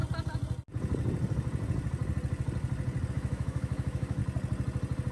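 A boat's engine running steadily with a fast, even throb as the wooden boat moves along the channel, briefly cutting out about half a second in.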